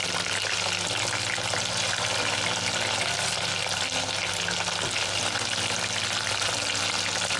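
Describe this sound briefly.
Masala-coated chicken pieces sizzling and crackling steadily as they shallow-fry in hot oil in a non-stick pan.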